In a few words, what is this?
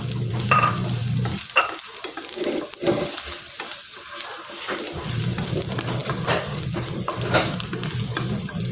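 frying garlic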